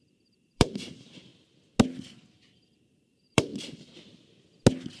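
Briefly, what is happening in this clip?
A World Class Fireworks 'Sky Fall' consumer firework cake firing.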